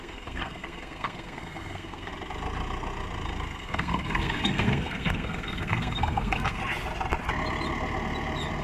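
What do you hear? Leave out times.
Diesel engines of a Hino Dutro dump truck and a wheel loader running while the truck's raised bed tips out soil.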